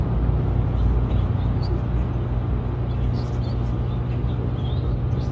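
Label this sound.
hum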